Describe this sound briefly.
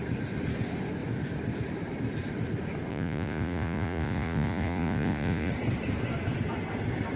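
Freight wagons of a long, heavy freight train rolling past close by: loud, steady wheel-on-rail noise.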